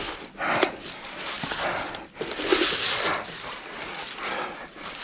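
Dry fallen leaves crunching and rustling in several short bursts as someone moves and handles things on the leaf-covered forest floor, with a sharp click about half a second in.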